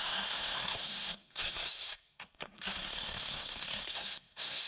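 Impact wrench hammering in four bursts, a long run, a short one, another long run and a short final one, as it spins out the camber arm's outer bolt on a Ford Focus rear suspension.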